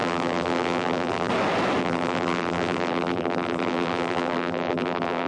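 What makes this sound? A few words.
jet aircraft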